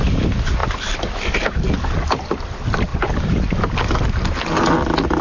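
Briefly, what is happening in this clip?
Wind buffeting the microphone on a small boat at sea, a loud, steady rumble.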